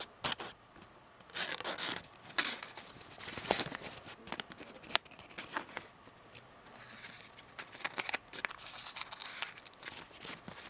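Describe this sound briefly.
Paper and cardboard rustling and crinkling as they are handled close to the microphone, with scattered sharp clicks and knocks.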